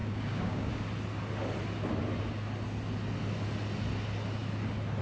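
Butterley low-pressure condensing beam engine running: a steady low hum under a noisy mechanical wash, with recurring pulses of sound a second or so apart as the engine works.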